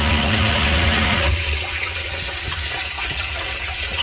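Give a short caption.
Lift station sewage pump humming with water running and splashing into the tank.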